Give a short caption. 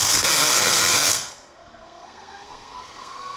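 A MIG welder striking a short tack weld.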